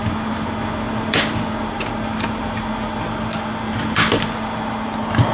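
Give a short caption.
Irregular small clicks and taps of metal tweezers and a plastic pry tool against a smartphone's internal parts and frame.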